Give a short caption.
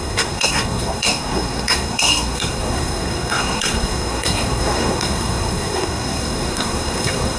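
Metal cutlery clinking and scraping against a plate as food is scooped up: a dozen or so sharp, separate clicks.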